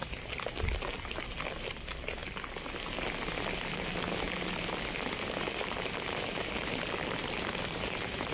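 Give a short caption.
Steady rain falling, a dense patter of many small drops.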